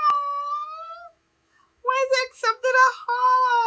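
A woman's high-pitched voice making wordless sounds: one held note lasting about a second, with a click just after it begins, then after a short pause a quick run of high voice sounds.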